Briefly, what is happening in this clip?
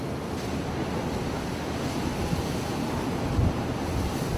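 Storm wind and heavy seas breaking against a ship, a steady rushing roar with wind buffeting the microphone.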